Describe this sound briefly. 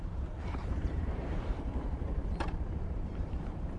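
Yamaha R1's crossplane inline-four engine idling with a low, steady, pulsing rumble, with a few light clicks.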